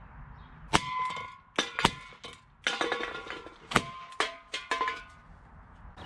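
Sharp shots and metallic clangs as .177 pellets from a CO2 air pistol hit aluminium beer cans, which ring and clatter as they are knocked off the table. There are about eight sharp hits over some four seconds, starting about half a second in.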